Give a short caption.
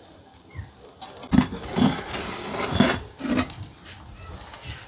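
Handling noises from a ceramic kamado grill and a metal pizza spatula.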